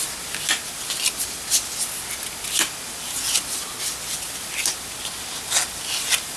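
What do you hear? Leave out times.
Thick, stiff game cards laid one at a time onto a pile on a wooden table.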